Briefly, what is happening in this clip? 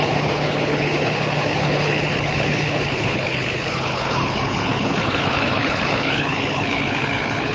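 New Holland 640 tractor's diesel engine running at a steady speed, powering a belt-driven thresher, in a continuous even mechanical drone with a low steady hum.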